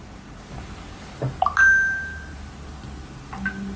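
Two short WhatsApp message sounds from an Android phone. About one and a half seconds in comes a quick rising pop with a brief ringing ding as the typed message is sent. Near the end a fainter blip sounds as the reply comes in.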